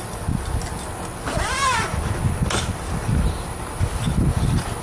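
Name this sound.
animal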